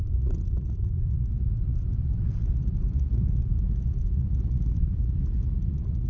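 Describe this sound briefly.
Honda ADV160 scooter's single-cylinder engine running steadily while riding, a continuous low rumble.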